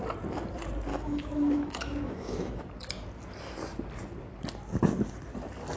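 Close-up chewing and biting of rice and small-fish curry, with scattered wet clicks and smacks, while fingers mix rice on a steel plate. A brief low hum comes about one and a half seconds in.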